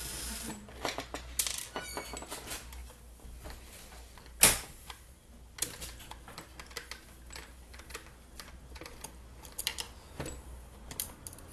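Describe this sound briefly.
Scattered clicks and clacks of a screwdriver working on the plastic housing of a Bosch GSB 20-2 drill, undoing the screws of a carbon-brush holder.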